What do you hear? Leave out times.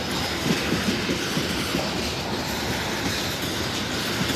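Freight train cars rolling past: a steady rumble of steel wheels on the rails, broken by occasional sharp clacks.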